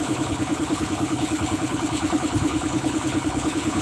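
A small engine idling steadily, with an even throbbing pulse about six or seven times a second. A brief soft thump about two and a half seconds in.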